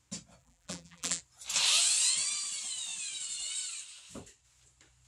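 Metal shower curtain rod being wrenched down by hand: a few knocks and rattles, then a squeal of metal scraping on metal for about two seconds, wavering in pitch, and a thump near the end.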